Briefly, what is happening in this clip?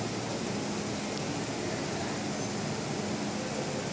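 MTR M-Train electric multiple unit standing at a platform with its doors open, a steady hum of its running equipment.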